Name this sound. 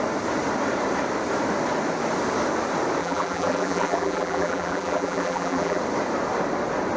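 train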